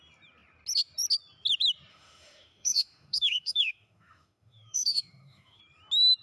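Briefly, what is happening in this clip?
Oriental magpie-robin singing loudly in short, repeated phrases of clear whistles and quick downward-sweeping notes, with brief pauses between phrases.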